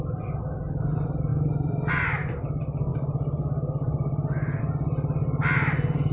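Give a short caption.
House crows cawing.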